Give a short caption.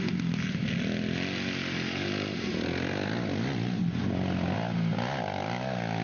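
Quad ATV engines revving up and down as they are ridden hard, the pitch rising and falling again and again.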